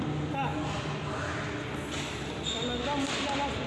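Rustling and swishing of a fog-light wiring harness in plastic corrugated loom as it is handled and swung about, with a short sharp rustle a little past three seconds in. Faint voices talk in the background.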